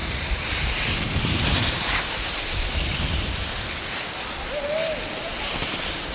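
Wind buffeting the microphone with a low rumble that eases off, over the hiss of skis carving across snow.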